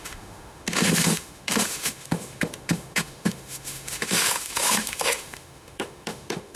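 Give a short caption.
A small metal hand tool scraping and chipping along the edge of a cured hypertufa casting to loosen it from its mold.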